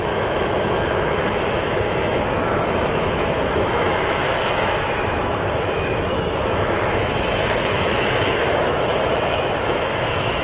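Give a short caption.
F-35B's F135 jet engine and shaft-driven lift fan running at high power to hold the jet in a STOVL hover: loud, steady jet noise with faint thin whining tones above it.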